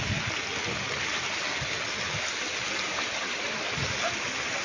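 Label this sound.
floodwater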